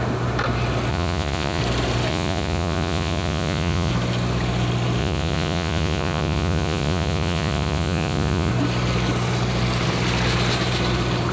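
Boat engine running steadily at idle, a low hum that gains a second steady tone about three and a half seconds in, over a faint hiss of wind and sea. One sharp click about half a second in.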